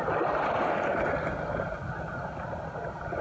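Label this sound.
waves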